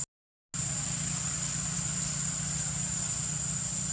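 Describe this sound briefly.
Steady outdoor background noise: a low rumble under a constant high, thin tone.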